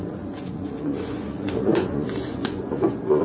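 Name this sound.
handling noise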